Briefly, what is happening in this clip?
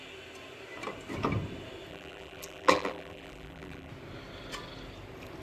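Metal spatula clinking and scraping against a stainless steel cooking pot as meat is turned in the masala.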